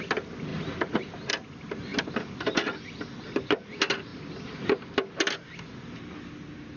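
Plastic doors of a toy garage being pushed open one after another: a run of short plastic clicks and clacks, some in quick pairs, as each door flips down into a ramp. The clicks stop about a second and a half before the end.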